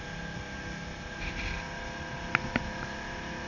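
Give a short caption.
Jeanneau Leader 650 motorboat's engine running steadily at a low, even pitch.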